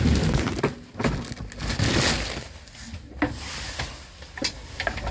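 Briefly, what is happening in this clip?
Handling noise: irregular rustling and crackling with many scattered knocks and clicks.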